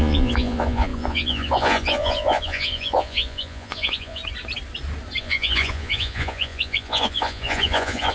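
Newly hatched chicks peeping in many quick short chirps, with a white silkie hen clucking now and then.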